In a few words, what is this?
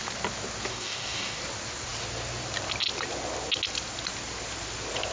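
clicks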